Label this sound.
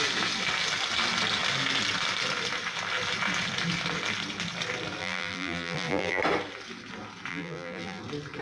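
frying oil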